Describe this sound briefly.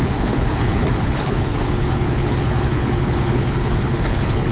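Steady drone inside a semi truck's cab cruising at highway speed: diesel engine and road noise.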